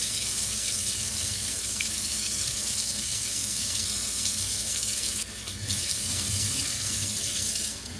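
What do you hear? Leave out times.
Kitchen faucet running a steady stream into a stainless steel sink while shampoo is washed through hair under it. The rush of water drops and rises in level several times.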